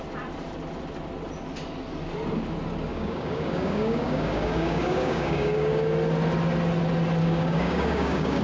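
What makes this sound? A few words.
bus engine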